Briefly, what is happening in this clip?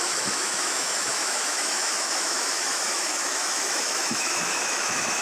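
Steady rush of a small mountain stream, an even hiss that does not change, with a few faint soft knocks now and then.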